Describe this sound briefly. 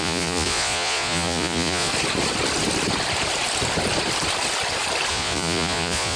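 Steady rushing of a mountain stream.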